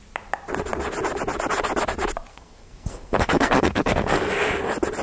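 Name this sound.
cotton swab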